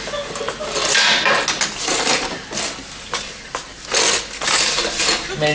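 Loose letters clattering and rattling inside a cardboard box as it is handled and rummaged through, in several separate bursts.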